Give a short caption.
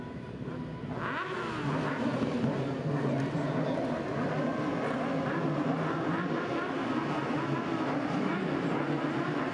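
A pack of 600cc supersport racing motorcycles revving and accelerating hard.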